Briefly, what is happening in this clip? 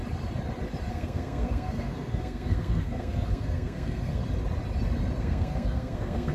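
Freight train of coal gondola cars rolling past close by.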